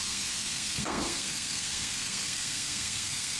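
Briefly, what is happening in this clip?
A steady hiss, broken by a few sharp metallic knocks.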